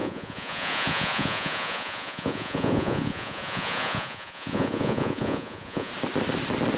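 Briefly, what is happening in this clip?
Daytime fireworks in a dense barrage of launches and air bursts: rapid bangs and crackling.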